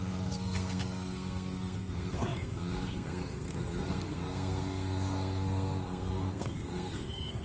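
A motor running with a steady hum, its pitch wavering and dipping briefly a few times.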